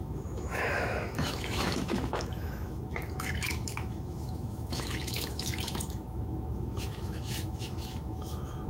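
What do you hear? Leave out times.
Liquid sealer dripping and splashing in a plastic tub as a black cat figurine is dipped and sealer is scooped over it with a measuring cup: a few short splashes and light knocks over a faint steady hum.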